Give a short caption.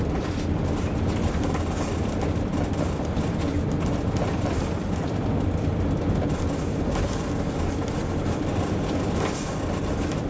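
Motorhome being driven, heard from inside the cab: a steady mix of engine and tyre noise from the road, with small clicks and rattles throughout.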